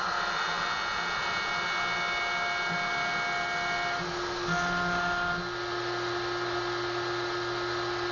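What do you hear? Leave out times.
CNC router running.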